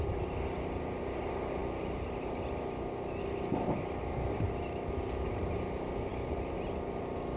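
A motor running with a steady hum and low rumble, with two short thumps about three and a half seconds in.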